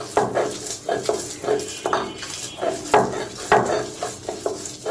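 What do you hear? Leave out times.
Stone roller scraped back and forth over a flat textured grinding stone (shil-pata), grinding fried fish with fried onion, garlic and green chillies into a coarse paste.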